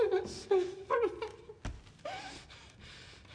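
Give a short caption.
A person's short, high-pitched, muffled vocal sounds in several bursts.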